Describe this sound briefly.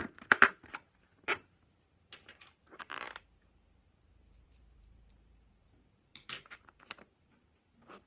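Rubber balloon squeaking under fingers as it is rubbed and squeezed.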